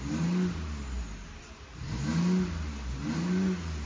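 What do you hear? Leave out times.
BMW i8's 1.5-litre turbocharged three-cylinder engine, breathing through a Fi Exhaust valvetronic catback and catless downpipe, revved at standstill in six quick blips, each rising sharply and falling back.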